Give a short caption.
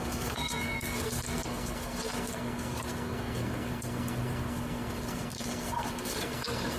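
Scattered light metallic clicks and knocks of hands and tools working around an engine's accessory pulleys while a serpentine belt is fitted, over a steady low hum.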